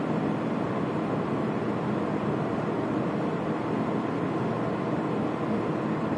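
Blower door fan (Blower Door 3, fitted with its small Ring E flow ring) running steadily at high speed: an even rushing noise with a faint hum in it. It is depressurizing the house toward the −50 pascal test pressure.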